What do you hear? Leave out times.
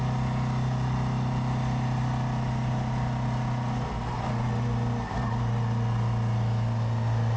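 Triumph Dolomite Sprint's 2.0-litre 16-valve slant-four engine running hard under load, heard from inside the cabin, with road and wind noise. The loud, steady engine note breaks and shifts pitch several times.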